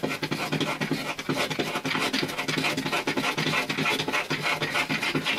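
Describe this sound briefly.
Hand screwdriver twisting a self-drilling toggle anchor into drywall: a dense, crackling scratch of the anchor's threads cutting through the gypsum.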